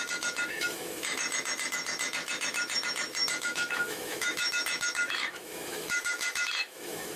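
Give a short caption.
Hand hammer striking a red-hot steel axe blank on an anvil in rapid repeated blows, the anvil ringing with a steady high tone. The hammering stops briefly a few times.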